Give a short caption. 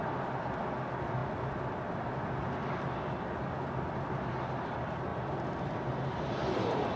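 Vehicle driving on a paved highway, heard from inside the cabin.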